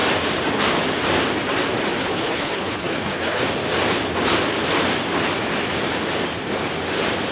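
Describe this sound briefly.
Loaded freight cars of a long mixed freight train rolling past: a steady rumble of steel wheels on rail, with repeated clicking and clacking as the wheels pass over the rail joints.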